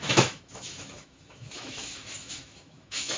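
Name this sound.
knock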